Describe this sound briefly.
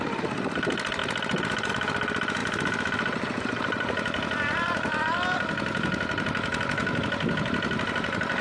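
Kubota ZT155 single-cylinder diesel of a two-wheel walking tractor running under heavy load as it drags a loaded trailer through deep mud.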